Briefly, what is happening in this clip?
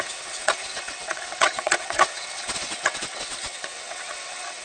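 Kitchen knife cutting peeled taro into fry strips on a plastic cutting board.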